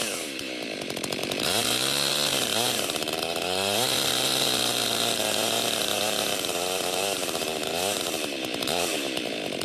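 Petrol chainsaw cutting through a standing tree trunk during felling, running hard throughout, its engine note dropping under load and picking back up a few times.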